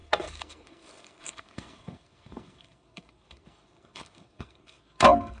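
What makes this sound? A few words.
drawknife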